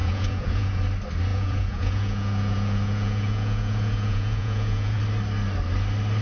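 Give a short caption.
Front-end loader's diesel engine working under load, heard from inside the cab, its note rising and falling several times as the machine moves and lifts.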